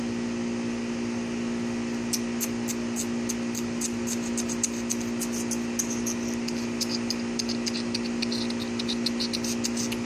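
A steady mechanical hum made of a few even tones, the kind a running outdoor machine such as an air-conditioning unit gives. From about one and a half seconds in, many quick high chirps or ticks come over it in irregular runs.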